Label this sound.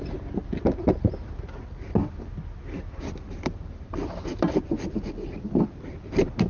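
knife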